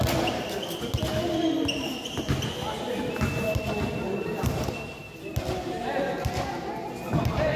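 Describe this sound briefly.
A basketball bouncing on the court floor again and again at an uneven pace, with players' voices calling out over it.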